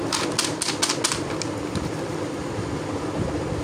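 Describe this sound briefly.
Hands handling a cardboard toy box and pressing on its clear plastic window, giving several runs of rapid crinkly clicking and crackling over a steady low background hum.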